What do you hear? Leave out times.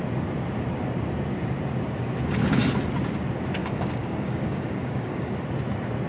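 Steady drone of an HGV lorry's diesel engine and road noise, heard inside the cab while driving.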